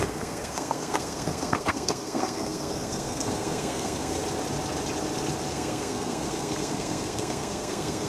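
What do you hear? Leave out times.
Heavy storm rain falling steadily, with scattered drips and taps. A faint steady hum runs underneath.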